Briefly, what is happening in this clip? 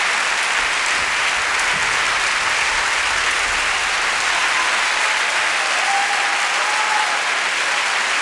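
Large audience applauding steadily, with a few brief calls rising above the clapping now and then.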